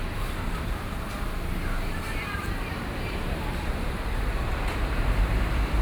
Tangwei St., Jiaoxi Township - Corner
Traffic Sound, In front of the restaurant
Sony PCM D50+ Soundman OKM II